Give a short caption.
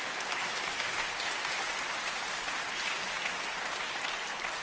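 Audience applauding after a piece ends.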